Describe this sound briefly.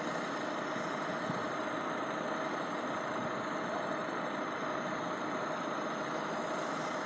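Vehicle engine idling steadily while stationary.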